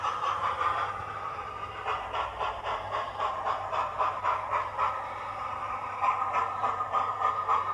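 Hornby OO-gauge model trains running on a layout: wheels clattering along the track, with the Twin Track Sound decoder of the P2 2-8-2 'Cock of the North' locomotive playing a steady run of steam chuffs and hiss.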